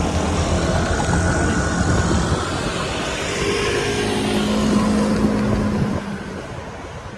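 Street traffic: scooter and car engines running and passing close by, with a low engine hum swelling around the middle. The traffic noise eases off a little near the end.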